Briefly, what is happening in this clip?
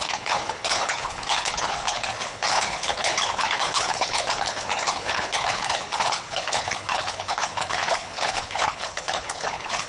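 Many horses' hooves clip-clopping in a dense, continuous patter: the team of a horse-drawn carriage arriving.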